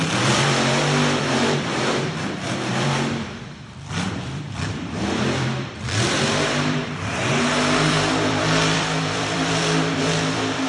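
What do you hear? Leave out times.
Monster truck engine revving in repeated surges as the truck spins on the dirt.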